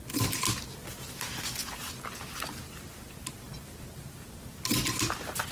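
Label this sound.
hole punch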